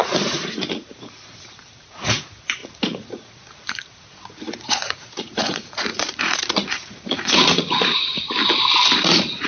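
Crisp crunching of oven-baked cornstarch chunks being bitten and chewed: a scattered series of sharp cracks with quieter chewing between them.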